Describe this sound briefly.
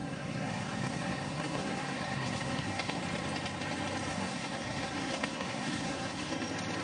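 Engines of ride-on 7½-inch gauge model locomotives running as loaded trains pass close by, with wheels clicking over the rails.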